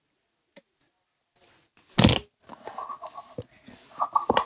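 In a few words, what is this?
plastic handling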